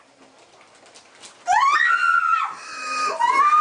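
Woman in labor crying out in two long, high-pitched wails, the first rising sharply in pitch, the second held.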